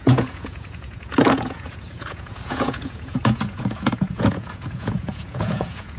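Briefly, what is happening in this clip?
Handling sounds of a plastic bucket, its lid and wooden sticks being moved about on dry sandy ground: a few sharp knocks.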